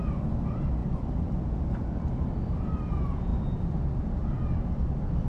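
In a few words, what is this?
animal calls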